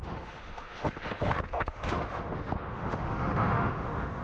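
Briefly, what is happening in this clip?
Rushing surf and spray splashing against a GoPro's housing as the surfer takes off and drops down a breaking wave, with many sharp splashes and wind buffeting the microphone.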